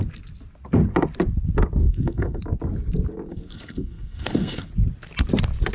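Irregular knocks and clicks of fishing gear being handled on a plastic fishing kayak, over a low steady rumble of water and wind.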